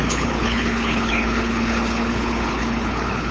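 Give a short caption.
Diesel engine of a Case 621F wheel loader running steadily with a low rumble and a constant hum, as the machine holds its bucket of snow up over a dump truck.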